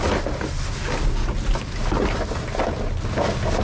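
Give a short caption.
Plastic trash bags rustling and crinkling with irregular clicks and clatters of small items being rummaged through, over a steady low rumble.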